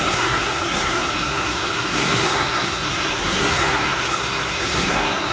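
Honda Pilot V6 engine idling, its serpentine belt and pulleys running with a steady high tone over the engine hum. The pulley noise is traced to the automatic belt tensioner.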